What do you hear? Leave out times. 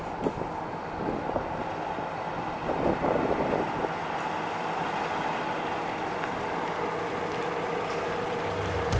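1930 Graham-Paige's 207-cubic-inch inline six-cylinder engine running as the car drives past. The sound is steady.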